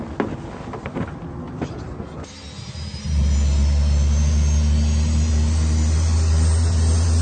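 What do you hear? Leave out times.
A few sharp knocks and clunks as crew climb the metal boarding steps into the aircraft.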